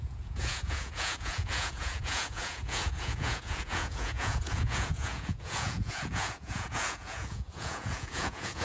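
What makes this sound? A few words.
scrub brush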